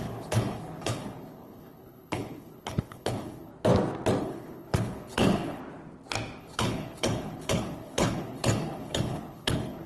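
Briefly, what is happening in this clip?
Mallet striking thin aluminium sheet on a steel bench vise, folding the soft-jaw tabs down over the vise jaws.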